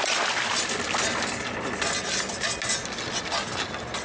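A hooked sockeye salmon splashing in a landing net at the boat's side, followed by scattered sharp clinks and knocks of gear in the boat.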